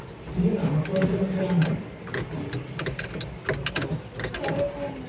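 Light, irregular metallic clicks and taps of hand tools and parts on an Isuzu Elf truck's bare steering column as its screws are worked. Muffled voices sound twice in the background.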